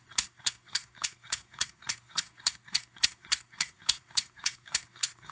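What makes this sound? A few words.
model engine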